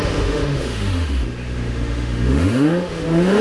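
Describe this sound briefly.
Nissan GT-R R35's twin-turbo 3.8-litre V6 revved repeatedly at a standstill through a GTC Titan 4-inch exhaust with non-resonated mid pipe and downpipes.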